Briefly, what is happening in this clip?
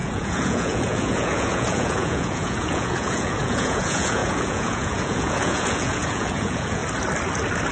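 Fast-flowing river water rushing over shallow rapids, a steady noise of current that swells a little at times.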